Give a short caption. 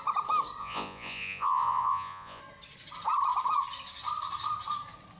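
Zebra dove (perkutut) singing: short phrases of rapid, rolling coos, repeated over and over with brief gaps between them.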